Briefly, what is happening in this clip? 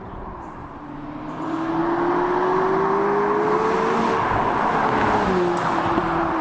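McLaren 570GT's twin-turbo V8 accelerating hard toward and past.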